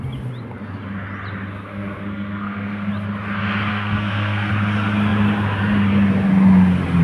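An engine passing: a low steady hum that grows louder through the middle and drops in pitch about six and a half seconds in.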